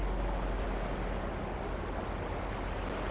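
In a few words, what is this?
insect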